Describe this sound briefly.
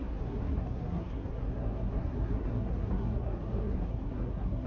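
Intercity bus engine and exhaust droning steadily with tyre and road rumble, heard from inside the cabin while cruising on a highway. The bus is fitted with a loud aftermarket exhaust.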